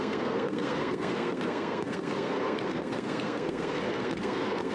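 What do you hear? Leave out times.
Fireworks display going off without a break: a rapid, steady stream of bangs and pops from bursting aerial shells and spark fountains.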